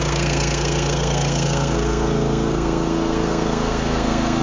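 Westinghouse iGen 4500 DF dual-fuel inverter generator running steadily, its engine note shifting slightly about two to three seconds in.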